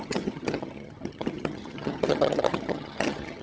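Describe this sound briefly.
Many fireworks and firecrackers going off all around in a dense, unbroken run of bangs and crackles.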